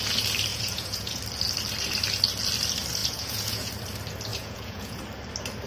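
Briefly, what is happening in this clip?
Bread pizza pockets deep-frying in hot oil in a kadhai.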